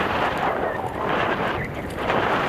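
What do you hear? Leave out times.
Mountain bike riding fast down a forest dirt trail: tyres on dirt and leaf litter, with the bike rattling over the bumps.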